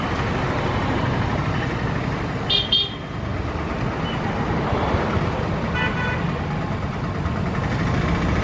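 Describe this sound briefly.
Steady road-traffic rumble with a few brief vehicle horn toots.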